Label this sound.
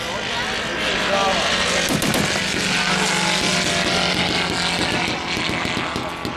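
gunfire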